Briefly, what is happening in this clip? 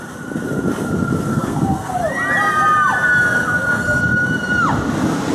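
Mack Rides steel roller coaster train running along the track, with riders screaming.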